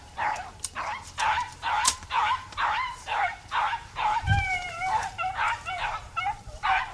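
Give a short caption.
Pack of beagles baying as they run a rabbit's track.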